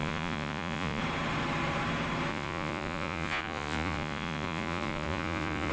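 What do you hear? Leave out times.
Heavy diesel engine running steadily at low speed.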